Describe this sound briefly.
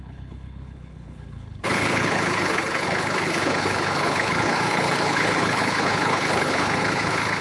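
Toyota Hilux 3.0 turbo diesel engine running at low revs as the truck crawls through a deep rut, a low rumble.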